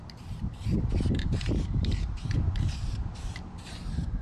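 Aerosol can of Dupli-Color vinyl and fabric dye spraying in short, rapidly repeated hisses as a light first coat goes on. A low rumble joins in about a second in and is loudest for the next couple of seconds.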